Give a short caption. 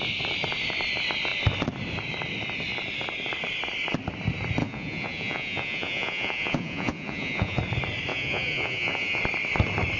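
Fireworks display: aerial shells going off in sharp bangs at irregular intervals, a dozen or more over the span, with dense crackling between them.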